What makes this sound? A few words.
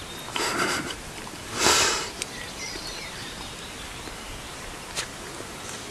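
food handling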